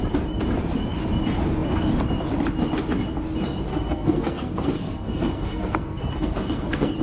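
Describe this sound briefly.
Shoe-factory machinery and assembly-line conveyors running: a steady mechanical hum with continual clattering and ticking.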